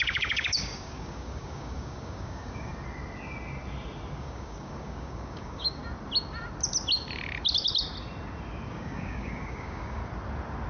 Kirchhof der Franz.Reformierten Gemeinde, Berlin, Germany - Nightingale beside the graves of Bertold Brecht and Helene Weigel
In late April and May Berlin's nightingales are a joy to hear. This one is singing close to where playwright Bertold Brecht and his wife, actress Helene Weigel, lie buried side by side.
Portsaid, Germany, 30 April 2012